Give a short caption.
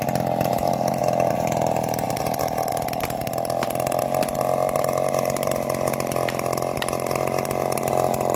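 STIHL two-stroke chainsaw running steadily at high revs, cutting into the base of a tree trunk.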